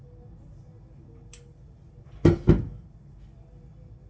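Two sharp knocks in quick succession, about a quarter second apart, over a faint steady hum.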